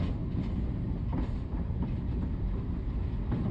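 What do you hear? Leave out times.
Caboose rolling along the track: a steady low rumble from the wheels and trucks, with scattered sharp clicks and clunks as the wheels pass over rail joints and switches.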